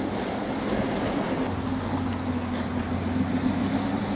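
A boat motor running with a steady hum, over the wash of surf and wind.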